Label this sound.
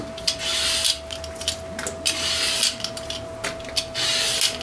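vegetable peeler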